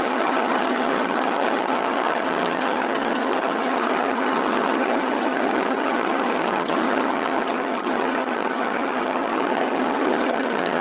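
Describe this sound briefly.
Steady road and tyre noise of a car driving on a highway, heard from inside the cabin, with a few faint ticks.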